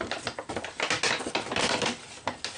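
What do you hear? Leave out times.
Brown paper grocery bag rustling and crinkling in irregular bursts.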